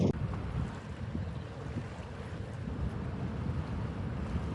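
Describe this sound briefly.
Loud, steady rush of floodwater pouring through the open crest gates of a large dam spillway, mixed with wind on the microphone.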